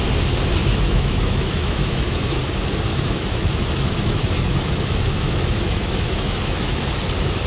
Kapelstraat, Rotterdam, Netherlands - Thunderstorm
Thunderstorm and rain. Recorded with a Dodotronic parabolic stereo.
Zuid-Holland, Nederland